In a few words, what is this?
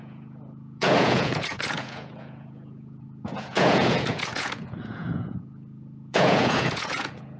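rifle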